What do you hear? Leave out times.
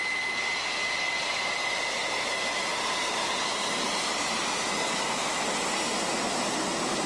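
Jet engines of F-4G Phantom II Wild Weasels (General Electric J79 turbojets): a whine with steady high tones over a rushing noise.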